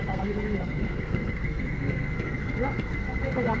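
Men's voices chatting over a truck's diesel engine idling steadily, with a steady high-pitched tone running along.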